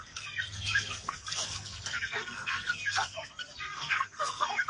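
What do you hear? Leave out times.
A flock of backyard chickens clucking continuously, several birds calling over one another.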